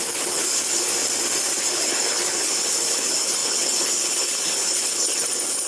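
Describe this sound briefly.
Drill press running steadily, its bit grinding into a ferrocerium rod.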